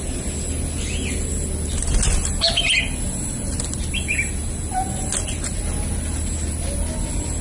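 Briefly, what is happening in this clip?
Sooty-headed bulbul giving sharp, rapid chirping calls in short clustered bursts, the calls a kutilang uses to challenge a rival.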